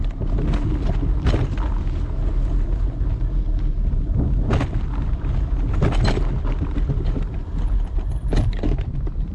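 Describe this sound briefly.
Wind buffeting the microphone of a handlebar-mounted action camera on a moving electric scooter: a loud, steady low rumble.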